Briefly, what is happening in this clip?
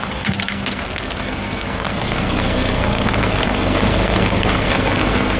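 A car tyre crushing a hard plastic toy on asphalt.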